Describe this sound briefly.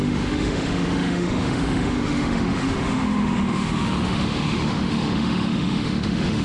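Racing kart engine heard onboard, running hard at racing speed.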